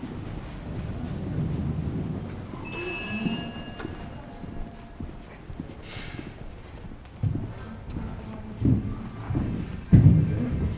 Schalterdurchgang in die Seilbahn nach der Lauchernalp
Schalterdurchgang in die Seilbahn, nur noch Wenige fahren auf die Alp, die Wintergäste sind verschwunden, im Sommer ist Ruhe und Gemuhe. Wanderer und ein Kletterer sind unterwegs